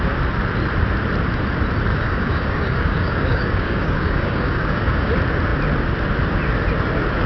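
Wind buffeting the microphone as a steady, gusty rumble, with a few faint high bird chirps about two to three seconds in.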